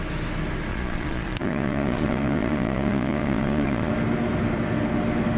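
Backhoe loader's diesel engine running steadily, heard from inside the cab. About one and a half seconds in there is a click, after which a steady hum comes up over the engine drone.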